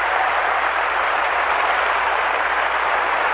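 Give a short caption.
A large audience applauding.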